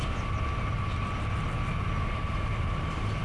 Rhyolite Mine
Quartz, rhyolite, mine, Goethe, Background Listening Post
Petersberg, Germany